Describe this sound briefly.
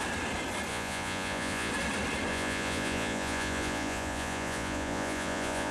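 A VL11 DC electric locomotive passing close with a freight train.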